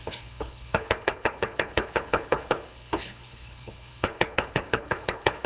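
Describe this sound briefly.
Chef's knife slicing whole mushrooms on a bamboo cutting board.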